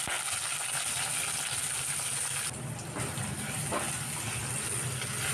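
Freshly sliced onions sizzling in hot oil in a steel kadai. The sizzle jumps up just as they go into the oil, with a sharp click at the start, then runs steadily as they are stirred with a silicone spatula.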